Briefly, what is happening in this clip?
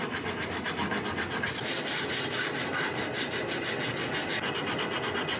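Brass bolster plate of a knife handle being abraded by hand in a vise: fast, rhythmic back-and-forth scraping strokes of metal on brass.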